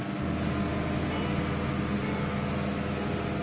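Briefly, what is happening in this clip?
Kitchen chimney (range hood) blower fan running with a steady whooshing hum.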